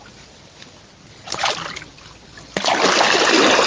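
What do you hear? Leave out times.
River water splashing as a person plunges and swims through it chest-deep.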